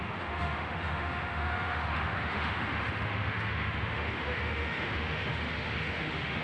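Steady road-traffic noise: a continuous hiss with a low rumble underneath.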